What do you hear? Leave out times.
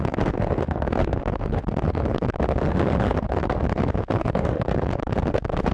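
Wind rushing and buffeting over the microphone of a camera mounted on a Zongshen electric racing motorcycle at race speed: a loud, steady rush with constant crackle.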